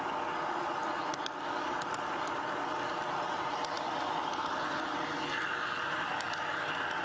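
G-scale model train running along garden railroad track, heard from a camera riding on the train: a steady whirr of the motor drive and wheels on the rails with a constant hum, and a few light clicks.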